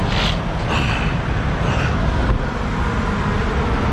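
Semi-truck diesel engines idling with a steady low rumble. Several short clatters and knocks come over it in the first two and a half seconds as the cab door is opened and someone climbs down from the cab.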